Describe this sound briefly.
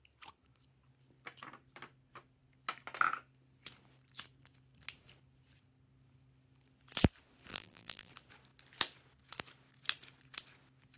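Glossy glitter slime being handled and squeezed, making irregular sticky clicks and crackles.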